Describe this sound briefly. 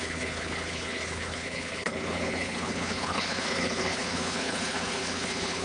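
Rebuilt Hino J08E inline-six diesel engine running at a steady speed on a test run.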